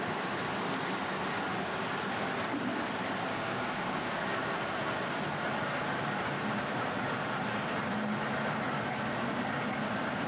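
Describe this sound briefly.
SY-HD38 automatic square-bottom paper bag making machine running: a loud, steady, dense mechanical noise with no break.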